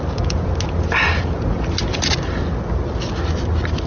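Wire stripper/crimper working trailer brake wires: small handling rustles and a few sharp clicks, two close together about two seconds in, over a steady low rumble.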